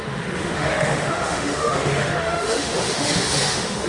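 Steady workshop background noise with a low hum, like machinery or ventilation running in a large shop.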